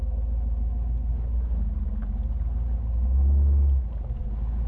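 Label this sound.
jeep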